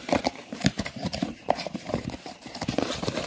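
Cardboard switch packaging being handled and opened by hand: a run of irregular light knocks, taps and scrapes of card against card.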